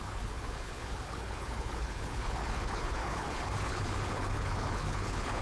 1st floor window - sonotope 1